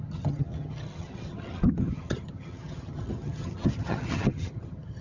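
Several knocks and thumps of handling in a Tesla Model Y's under-floor cargo well, as groceries are set in and the cargo floor cover is laid back over it. The loudest knock comes about two seconds in, over a steady low rumble.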